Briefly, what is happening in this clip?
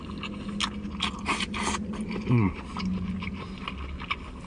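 Close-up eating of pho: wet chewing and mouth clicks, with a few louder slurps of rice noodles.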